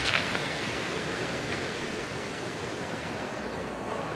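Steady rushing of sea surf breaking on the shore. At the very start, a brief high swish as a beachcasting rod is cast and the line runs off the reel.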